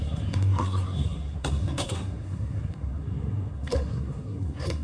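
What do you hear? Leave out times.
A steel spoon stirring thin rice-and-coconut neer dosa batter in a steel bowl, sloshing with scattered clinks against the bowl.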